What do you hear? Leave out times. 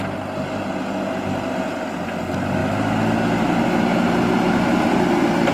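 JCB backhoe loader's diesel engine working a front loader bucket through soil.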